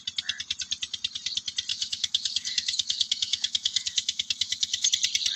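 Peter diesel tube-well engine running steadily: an even, rapid thudding of about ten beats a second, growing a little louder.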